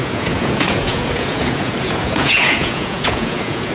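Sharp smacks of boxing gloves landing, a quick pair about a second in and a louder one a little past halfway, with a fainter one later, over steady arena crowd noise.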